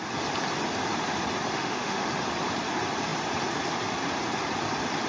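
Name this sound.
stream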